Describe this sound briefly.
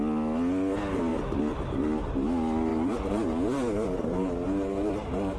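2022 KTM 250 XC two-stroke dirt bike engine revving up and down under riding, its pitch dipping and climbing again several times with the throttle. The bike is running strongly and revving out cleanly after the air bypass screw and power valve screw were adjusted.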